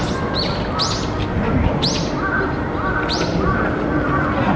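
A small bird chirping: short, high calls that drop quickly in pitch, repeated about once a second.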